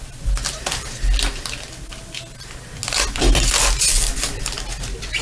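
A trading card pack's plastic-foil wrapper being torn open and crinkled. The tearing comes in short rasps, loudest about two and a half seconds in.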